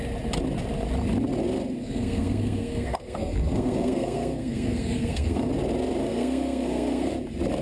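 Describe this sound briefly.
Supercharged V8 engine of a Toyota Land Cruiser competition truck revving up and easing off again and again as it is driven over rough ground, heard from inside the cab, with a few knocks from the truck over the terrain.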